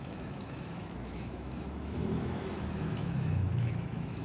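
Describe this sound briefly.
Starchy water wrung from grated potato in a cloth, trickling and dripping into a plastic bucket in irregular small splashes, over a low steady hum.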